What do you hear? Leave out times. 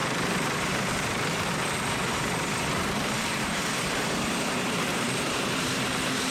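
Airbus H145 D3 helicopter running on the ground with its twin Safran Arriel 2E turboshaft engines and five-blade main rotor turning: a loud, steady turbine whine over constant rotor and engine noise.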